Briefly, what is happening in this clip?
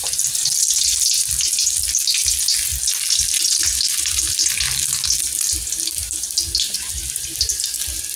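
Hot oil sizzling and crackling with many small pops in a wok as golden-fried salt-and-chili tofu slabs are taken out.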